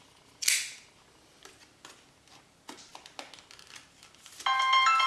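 Small plastic package being opened by hand: a sharp crackling snap about half a second in, then light clicks and taps of handling. Near the end a chime starts ringing, a second note joining the first and both holding on.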